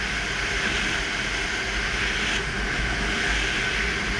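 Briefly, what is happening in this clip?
Snowmobile engine running steadily at cruising speed, heard from the rider's position, with a continuous rush of wind over the microphone.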